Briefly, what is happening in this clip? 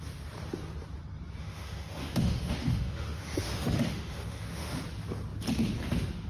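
Cotton gi fabric rustling and bodies and bare feet shifting on a grappling mat.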